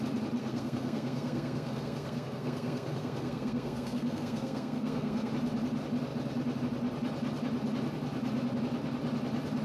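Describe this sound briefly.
A steady mechanical hum from a running machine, holding a few fixed low pitches.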